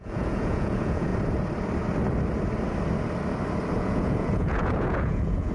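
Wind rushing over the microphone with a two-wheeler's engine running underneath while riding along a road; a steady, loud rush that starts after a brief moment of silence.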